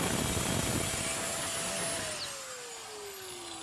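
Angle grinder with a worn-down wheel cutting through a rusted exhaust flange bolt. About two seconds in the cutting stops and the grinder is switched off, its motor whine falling steadily as it spins down.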